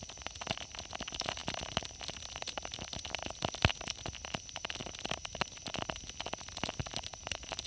Sound effects > Objects / House appliances
A hydrophone recording of water running from a tap into a bathroom sink.